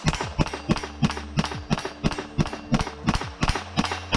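Taurus TX22 .22 LR semi-automatic pistol fired in quick succession, about three sharp shots a second and some fourteen in all. Every round cycles without a malfunction.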